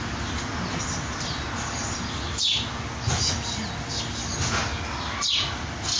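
Birds chirping: several short, high, falling chirps, spaced a second or more apart.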